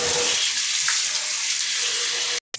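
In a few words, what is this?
shower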